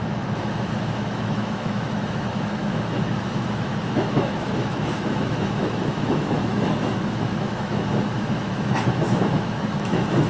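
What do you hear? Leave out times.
A JR Central passenger train running, heard from inside the carriage: a steady rumble of wheels on rail, with an occasional sharp click or knock from the track.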